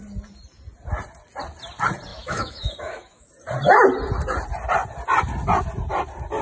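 A dog barking in a rapid series of short barks, with a brief pause just before the loudest bark about three and a half seconds in.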